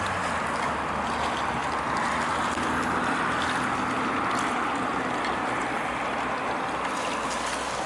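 Small waves lapping at the lake's edge, with wind noise on the microphone, steady throughout; a single sharp click about three seconds in.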